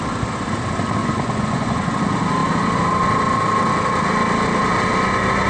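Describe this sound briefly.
Yamaha Grizzly 550 ATV's single-cylinder engine running while riding.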